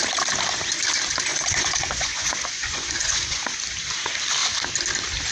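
Irregular rustling and crackling of a bicycle being pushed on foot through tall dry grass, a quick patter of small clicks that is thickest about one and a half seconds in.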